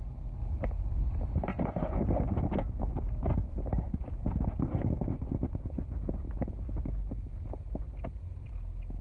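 Steady low road and engine rumble inside a moving car's cabin, overlaid by many irregular sharp clicks and knocks from a phone being handled and turned, thickest in the middle.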